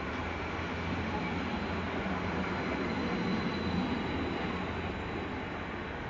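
Transport for Wales passenger train running past and pulling away along the platform: a steady, loud low rumble of the train's running gear and motors.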